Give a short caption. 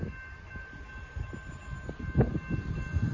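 Railroad crossing bell ringing steadily while the crossing gates lift, over a low rumble.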